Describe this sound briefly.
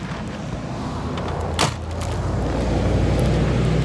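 Steady low rumble and hum.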